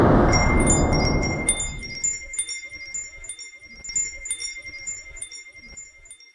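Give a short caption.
Logo sting.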